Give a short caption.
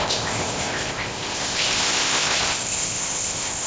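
Steady rain falling on a garden, with scattered drops ticking through the hiss.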